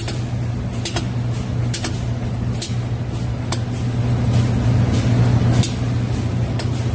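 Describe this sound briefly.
Automated spray-coating rig, an FSCC06 micro spray gun on a gun mover, running.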